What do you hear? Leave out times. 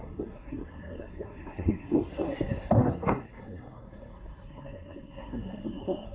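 Wind buffeting the microphone of a camera riding on a moving motorbike, in uneven gusty surges, with a faint steady engine hum underneath.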